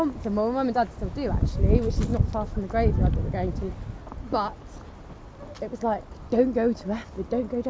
Efford Walk Two: About not walking Roman path - About not walking Roman path